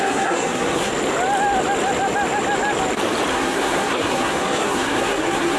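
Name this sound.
river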